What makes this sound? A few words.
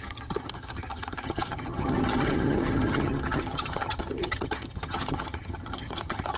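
hand handling foam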